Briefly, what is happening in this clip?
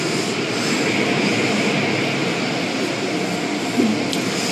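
Automatic car wash heard from inside the car: cloth brushes and water spray sweeping over the body and windows, a steady rushing, swishing noise.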